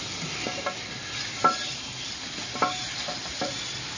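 A high-pressure water jet hissing steadily as it sprays over bare metal engine parts: an oil pan and camshafts. Four short, sharp clinks come about a second apart.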